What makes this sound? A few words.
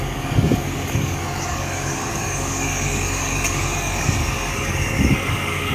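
diesel train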